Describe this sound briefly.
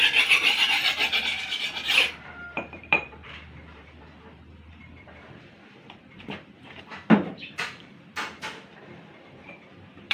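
Steel edge of a bolo machete scraped against a hand file in quick rasping strokes, to file out small chips in the edge. The filing comes in several spells with pauses in between, and a few sharp clicks and taps fall in the pauses.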